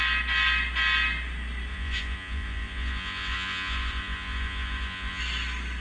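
A Tsunami2 sound decoder's diesel air horn sounds three short blasts through an HO model locomotive's small speaker, the backing-up signal, over the low hum of the idling prime mover. Later the engine sound swells as the throttle is raised.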